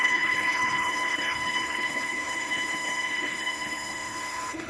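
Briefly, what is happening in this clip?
Longer Ray5 10 W diode laser engraver running a job, its head tracing a square outline with a steady high-pitched whine.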